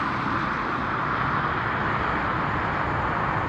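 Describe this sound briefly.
Vehicle noise.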